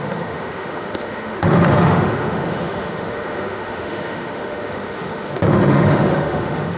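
Two aerial firework shells bursting about four seconds apart, each a sharp bang followed by an echoing rumble that fades over about a second.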